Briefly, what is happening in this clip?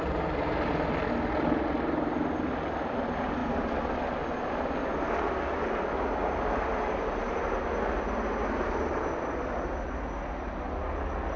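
Several helicopters flying overhead in formation: a steady drone of rotors and engines that eases a little in the later part.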